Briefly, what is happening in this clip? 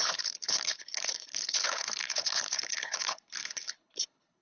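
Foil wrapper of an O-Pee-Chee hockey card pack being torn open and crumpled by gloved hands.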